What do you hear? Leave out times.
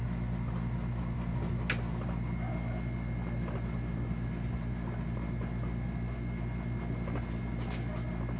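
Steady low room hum with a faint high whine running through it, and a few faint clicks.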